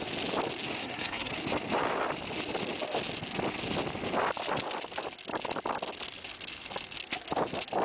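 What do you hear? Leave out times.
Mountain bike ridden over tarmac, heard from a handlebar-mounted camera: a steady rush of wind and tyre noise, broken by irregular knocks and rattles as the bike goes over bumps.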